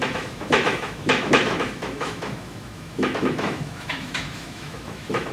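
Dry-erase marker writing on a whiteboard: a run of short, quick scratching strokes, bunched in groups with brief pauses between, as a word is written out letter by letter.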